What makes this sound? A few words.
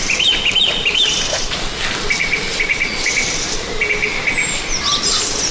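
songbird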